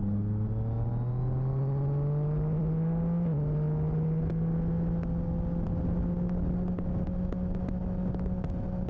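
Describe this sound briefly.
Yamaha Tracer 900 GT's three-cylinder engine on the move, with wind noise.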